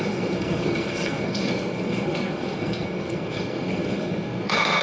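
Wet, soft stirring of mashed butternut squash and water in a stainless steel bowl. Near the end, a sudden loud run of quick metallic clatters with a ringing tone as the utensil strikes the bowl.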